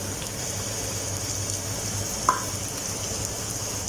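Chopped bitter gourd and onion frying in oil in a kadai, a steady soft sizzle, with one small tick about two and a half seconds in.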